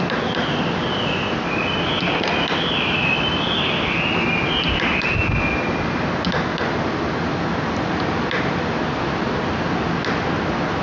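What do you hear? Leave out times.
Sharp clicks at irregular intervals, often in quick pairs, from a CE030 delay relay module being set by hand with its push buttons.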